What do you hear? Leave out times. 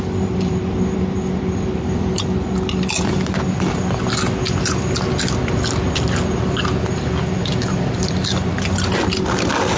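Crinkling plastic packaging and a foil lid being peeled off a salsa-and-tortilla-chip snack tray, with tortilla chips handled and crunched.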